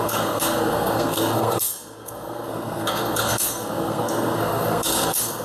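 Coins clinking and the metal coin slide of a coin-operated top-load washing machine clicking as coins are fitted into it: a few sharp metallic clicks over a steady background hum.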